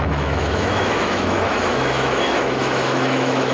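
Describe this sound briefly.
CH-53E Super Stallion heavy helicopter running: a loud, steady turbine-and-rotor roar with a high whine on top.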